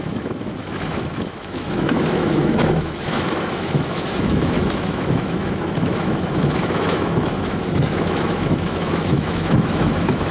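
Heavy rain beating on a car's roof and windshield, with a few sharp taps, the loudest about two and a half seconds in.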